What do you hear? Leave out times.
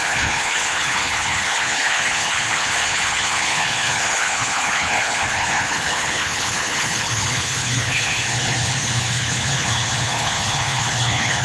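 Handheld car vacuum cleaner modified into a blower, running steadily: a thin motor whine over the rush of air from its nozzle. Its intake filter sponge has been removed so air goes straight through.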